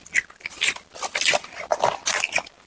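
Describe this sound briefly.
Popcorn being chewed close to the microphone.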